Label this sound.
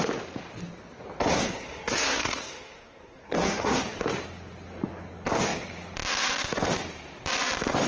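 fireworks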